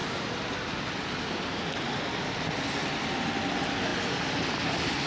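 Train running with a steady rumble that grows gradually louder.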